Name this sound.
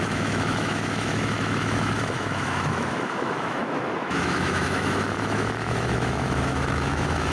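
propeller airplane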